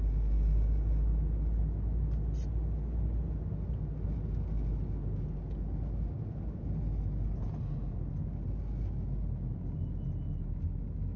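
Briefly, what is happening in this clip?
Steady low rumble of a moving car heard from inside the cabin: engine and road noise, with a few faint clicks.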